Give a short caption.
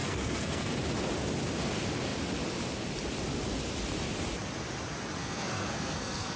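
Ocean surf breaking and washing up a sandy beach.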